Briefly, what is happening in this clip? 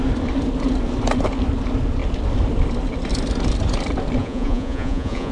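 Heavy bicycle being ridden: a steady rolling rumble and hum from the tyres, with scattered clicks and rattles from the bike.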